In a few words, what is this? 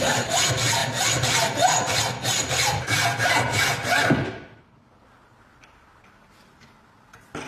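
hacksaw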